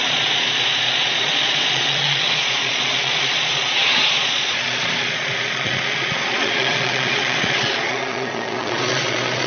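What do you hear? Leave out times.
Electric hand drill with a wide cylindrical cutter bit grinding into a wooden stump and throwing up chips.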